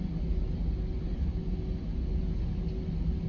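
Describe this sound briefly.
Airbus A320 cabin noise while taxiing: a steady low rumble from the engines near idle and the airframe rolling, with a constant hum through it.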